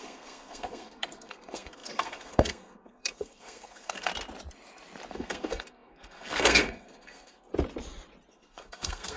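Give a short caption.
Electrical cable being chopped off a piece of scrap: irregular sharp clicks and knocks of tool and metal.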